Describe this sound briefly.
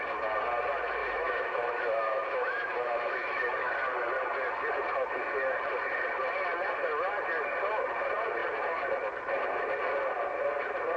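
Uniden HR2510 10-meter radio's speaker carrying a steady jumble of overlapping, hard-to-make-out voices from distant stations, thin and telephone-like in tone.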